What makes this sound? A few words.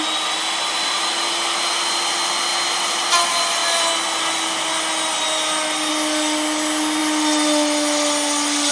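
router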